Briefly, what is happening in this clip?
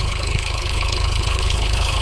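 Eicher 551 tractor's diesel engine running at a steady low speed as the tractor crawls along with no one at the wheel, pulling an empty trolley.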